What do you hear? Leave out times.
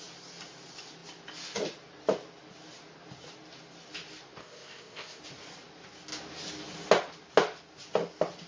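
Wooden rolling pin rolling out a sheet of yeast dough on a floured worktop.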